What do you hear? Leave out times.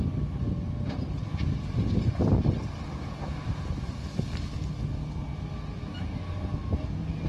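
Fiat Kobelco EX355 crawler excavator working gravel: its diesel engine runs under load with a steady, slightly wavering whine from the machine, while the bucket scrapes and the gravel clatters.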